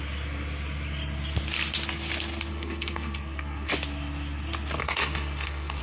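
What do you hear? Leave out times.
Pole-mounted chisel (dodos) striking and cutting into an oil palm's frond bases and fruit-bunch stalks: scattered sharp knocks and cracks over a steady low hum.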